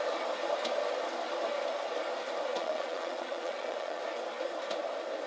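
A turntable spinning a painted canvas at speed, giving a steady whir with a few faint ticks.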